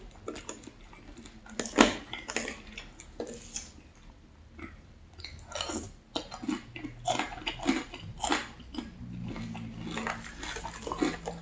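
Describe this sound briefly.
Close-miked chewing of gravy-covered fries and shredded cheese.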